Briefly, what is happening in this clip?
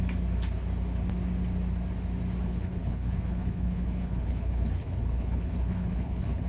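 MARC Penn Line commuter train pulling out, heard from inside a passenger coach: a steady low rumble with a humming tone that wavers. A few faint clicks come through now and then.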